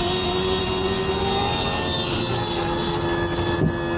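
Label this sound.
power tilt motor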